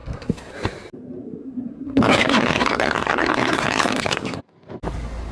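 Car tyre rolling over and crushing a row of cherry tomatoes: a loud, dense crackling and popping that starts abruptly about two seconds in and cuts off about four and a half seconds in. Before it, only faint scattered clicks.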